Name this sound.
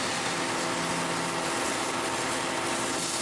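hydraulic power pack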